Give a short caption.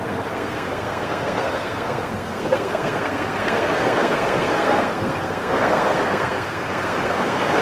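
Wind on the microphone and water lapping at the shore.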